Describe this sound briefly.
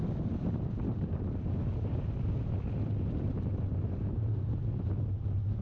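Wind buffeting the microphone of a camera moving fast downhill: a loud, steady, deep rush with a hiss over it that barely changes.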